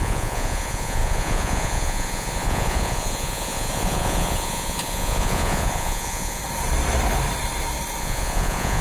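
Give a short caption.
GM 5.7-litre small-block V8 marine engine running while fogging oil is sprayed into its carburetor.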